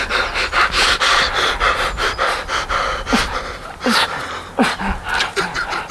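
A person's heavy, ragged breathing and panting, with a few short low grunts in the middle.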